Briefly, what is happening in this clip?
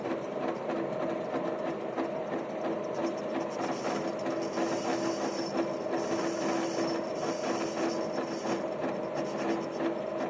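Lathe running with a steady gear hum and a rapid mechanical rattle.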